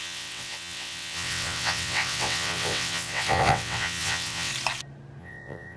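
Smoked duck slices sizzling in a frying pan as metal chopsticks stir them, with clicks and scrapes of the chopsticks against the pan. The sizzle grows louder about a second in and cuts off suddenly about a second before the end, followed by a short high beep.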